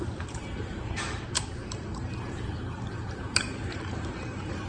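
A person chewing barbecue pork close to the microphone, with a few sharp wet mouth clicks.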